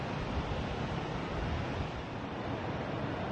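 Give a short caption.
Steady rushing noise with no distinct event standing out.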